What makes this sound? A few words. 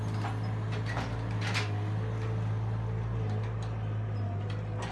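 compact loader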